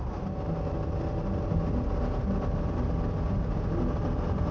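Motorcycle riding steadily at road speed: a continuous engine drone mixed with wind and road noise.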